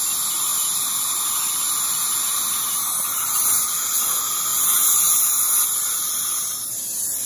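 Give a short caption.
High-speed dental handpiece cutting a lower molar.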